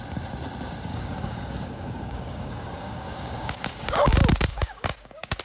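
Ground fountain firework hissing steadily as it sprays sparks, then about two-thirds through it breaks into rapid loud crackling pops and bangs.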